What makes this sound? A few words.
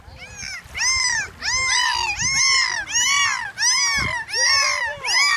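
dolphin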